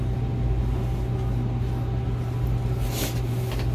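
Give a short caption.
Steady low hum of running machinery.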